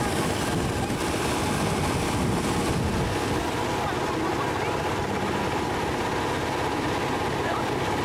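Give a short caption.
Small motorcycle engines of sidecar tricycles running at road speed, with wind and road noise from a moving vehicle. The engine drone is steady.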